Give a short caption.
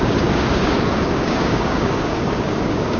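Small sea waves washing and splashing over shoreline rocks, swelling in several surges.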